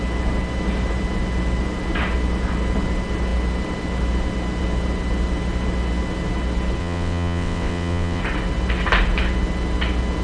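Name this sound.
hum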